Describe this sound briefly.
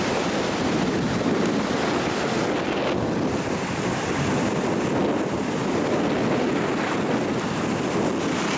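Ocean surf breaking and washing around in the shallows, a steady loud rush of churning water, with wind buffeting the microphone.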